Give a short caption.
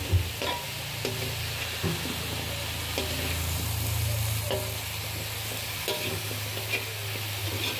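Squash, garlic and long beans sizzling as they are stir-fried in a wok, with a ladle scraping and clicking against the pan now and then.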